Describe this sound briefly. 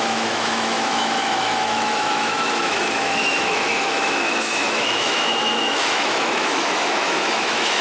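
Pullman-Standard R46 subway train at an underground station platform, running loud and steady. It comes in and stands with a steady hum.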